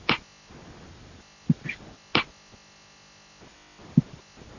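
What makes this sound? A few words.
computer mouse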